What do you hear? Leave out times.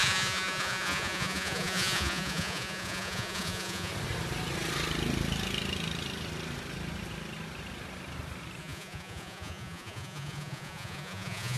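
Street traffic.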